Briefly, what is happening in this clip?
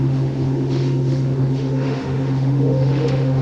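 A steady low hum with fainter wavering tones above it and a few faint ticks.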